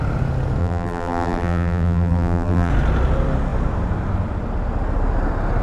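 Yamaha NMAX 155 scooter's single-cylinder engine running steadily, under a constant rush of wind on the microphone.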